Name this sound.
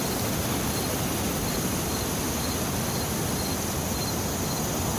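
insects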